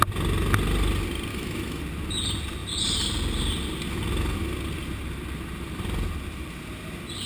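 Go-kart engine running and pulling as the kart laps, heard from on board. A sharp knock comes just after the start, and short high squeals, typical of kart tyres sliding on the polished concrete, come about three seconds in and again near the end.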